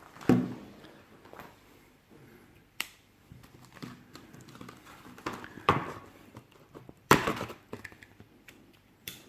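Hands handling a plastic blister pack with a pocketknife inside on a tabletop: scattered sharp clicks and knocks of plastic, the loudest about seven seconds in.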